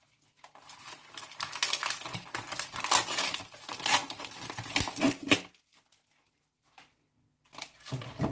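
Clear plastic film and tray of a pack of raw chicken fillets crinkling and tearing as the pack is opened, for about five seconds. A short, duller bump follows near the end.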